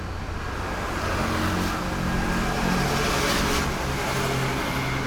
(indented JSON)
{
  "title": "Cianjhen District, Kaohsiung - Traffic Noise",
  "date": "2012-04-05 14:24:00",
  "description": "Traffic Noise+Department store audio, Sony PCM D50",
  "latitude": "22.61",
  "longitude": "120.30",
  "altitude": "3",
  "timezone": "Asia/Taipei"
}